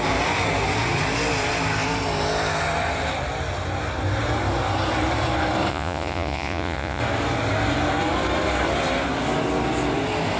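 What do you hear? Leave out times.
Dirt Super Late Model race cars' V8 engines running at race pace around a dirt oval, several engines overlapping, their pitch rising and falling as the cars accelerate down the straights and back off into the turns.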